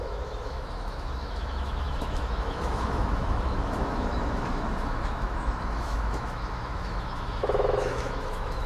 all the mornings of the ... - mar 3 2013 sun
Maribor, Slovenia, 3 March 2013, ~09:00